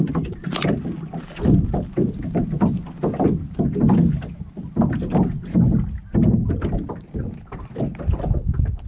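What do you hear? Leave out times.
Water lapping and slapping irregularly against the hull of a small sailing dinghy, with a low wind rumble on the microphone.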